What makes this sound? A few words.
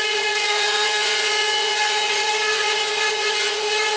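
router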